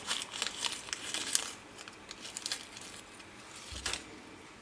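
Small clear plastic zip-lock bag crinkling as fingers handle it, in quick crisp rustles, most of them in the first two seconds. A soft bump about four seconds in.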